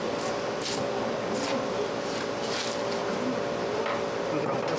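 Knife strokes while cutting tuna: about seven short, sharp scraping strokes at uneven intervals, two close together near the end, over a steady hum.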